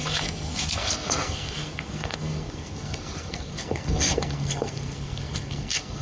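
A dog nosing and biting at raw turkey wings in a tray on a tile floor: irregular sharp clicks and taps, over a steady low hum.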